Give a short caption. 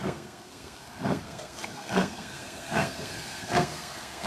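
LNER B1 steam locomotive No. 1306 pulling away with its train.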